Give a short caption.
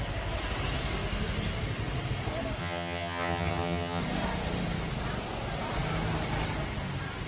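Street-market ambience: a steady low rumble of motorbike and scooter traffic with people's voices in the background.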